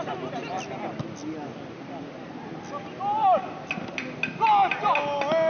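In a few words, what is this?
players shouting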